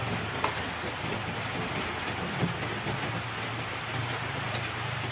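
A ladle knocking lightly against the side of an aluminium wok a few times while stirring salmon-head sinigang broth, over a steady hiss.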